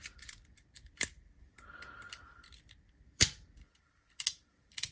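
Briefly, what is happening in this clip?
Irregular sharp clicks and snaps, about eight, from the toggles of a Toggle Tools Mini fidget multi-tool worked by hand, with a couple of short faint scrapes between them. The mechanism is malfunctioning, its tools slipping off their tracks.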